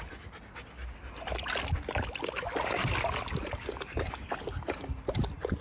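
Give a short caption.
Dogs panting while a large dog wades in a shallow plastic kiddie pool, water sloshing and dribbling around its legs, with scattered short splashes and clicks.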